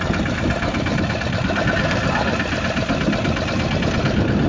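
Fishing boat's engine idling steadily.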